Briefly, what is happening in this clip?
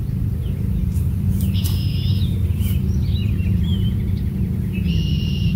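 Steady low hum of honeybees around an open hive, the pitch wavering now and then as bees fly close.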